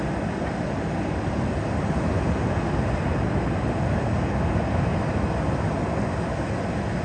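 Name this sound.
jet engine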